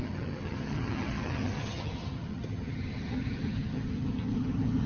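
Street noise with a motor vehicle's engine running close by. Its steady low hum comes in about halfway through and grows louder.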